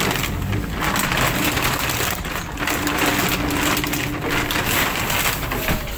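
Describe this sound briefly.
Plastic courier bag and packaging crinkling and rustling in irregular bursts as a parcel is torn open and unwrapped by hand.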